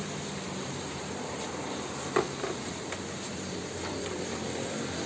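MDF picture boards handled in a styrofoam box, with one short knock about halfway through, over a steady low background hum.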